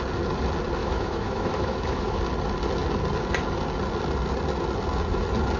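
Butane torch burning with a steady hiss. A single light click about three seconds in.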